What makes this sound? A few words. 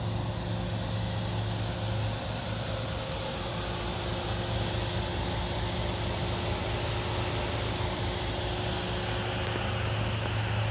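car engine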